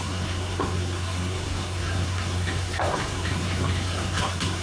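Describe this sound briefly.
Scattered light clicks, taps and a brief clink of kitchen items being handled at a counter, over a steady low hum.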